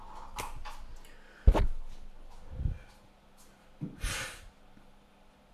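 A few sudden knocks and thumps in a small room, the loudest a heavy thump about one and a half seconds in, followed by a short breathy hiss about four seconds in.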